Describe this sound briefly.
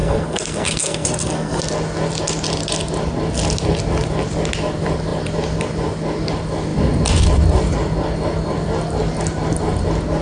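Metal spoon stirring instant noodles and sauce in a coated cooking pot, scraping and clinking against the pot's sides and bottom.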